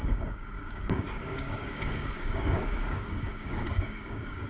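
Inside the cabin of a moving Chevrolet police patrol car: a steady low engine and road rumble, with a few sharp knocks and rattles, two near the start and one near the end.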